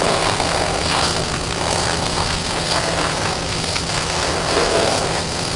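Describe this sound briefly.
Kayak paddle strokes: the blades dipping into the lake.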